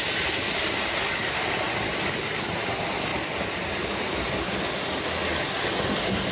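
O gauge model train running on tinplate track: steel wheels and tank cars make a steady rolling rumble. It is loudest at the start as the cars pass close, then eases slightly.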